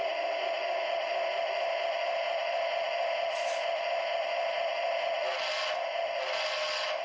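Steady diesel engine idle sound played through an O gauge model locomotive's small onboard speaker. A short hiss comes about three and a half seconds in, and two longer hisses follow near the end.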